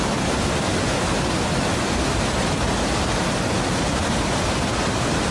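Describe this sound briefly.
Waterfall plunging onto rocks into a pool: a steady rush of falling water, filling the whole sound with no break.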